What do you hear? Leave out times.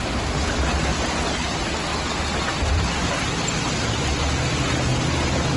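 Steady rain falling.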